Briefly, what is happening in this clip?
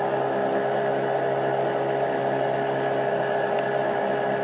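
Boat engine running at a steady speed: a constant droning hum that does not change in pitch or level.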